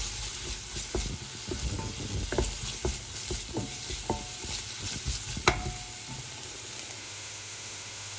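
Diced onions sizzling in oil in a stainless steel pot while a wooden spatula stirs and scrapes against the pot's base. The scraping pauses for a couple of seconds near the end while the sizzling goes on.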